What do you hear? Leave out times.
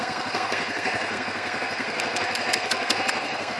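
An engine idling steadily throughout.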